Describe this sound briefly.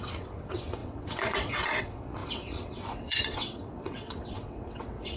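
Metal spoon clinking against the serving bowl and plates while scooping minced chicken larb.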